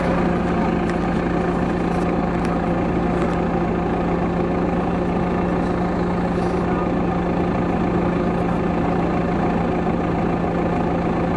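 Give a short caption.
Kubota M7 tractor's diesel engine running steadily at low revs.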